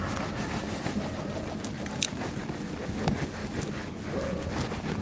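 Hand-held eraser wiping marker off a whiteboard: continuous scrubbing with quick back-and-forth strokes, and one brief sharp tick about two seconds in.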